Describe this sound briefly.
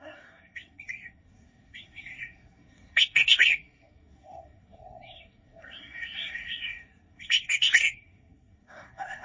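Red-whiskered bulbul singing.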